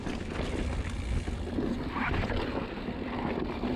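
Mountain bike rolling down a loose, rocky dirt trail: tyres crunching over gravel and the bike rattling with many small knocks, with a louder rough clatter about two seconds in.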